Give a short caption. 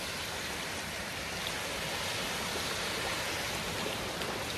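Sea surf washing onto a beach: a steady, even wash with slight slow swells in loudness.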